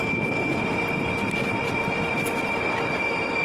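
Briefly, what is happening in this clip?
Subway train running, heard from inside the car: a steady noise of wheels on rails with sustained high-pitched wheel squeal.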